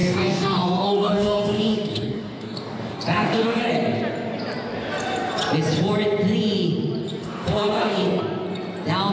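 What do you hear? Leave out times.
A basketball bouncing and being dribbled on an indoor court in a large gym, with voices calling and shouting over it throughout.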